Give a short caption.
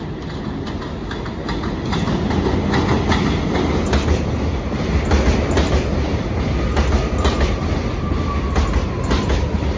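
An R68 subway train pulls into an elevated station. Its rumble builds as it comes in.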